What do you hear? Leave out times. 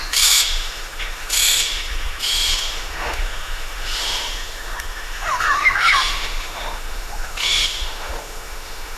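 Several blue-fronted amazon parrots calling: short calls repeated at irregular intervals.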